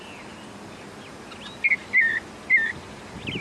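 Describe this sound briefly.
Bluebird calling.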